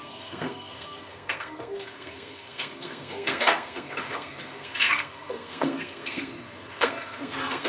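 Corded electric dog clipper running steadily while shaving a dog's coat, with short sharp noises now and then.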